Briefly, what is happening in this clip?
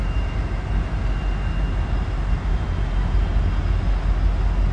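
A train rolling past with a steady low rumble that slowly grows louder, a faint high wheel-squeal tone, and a few short hisses.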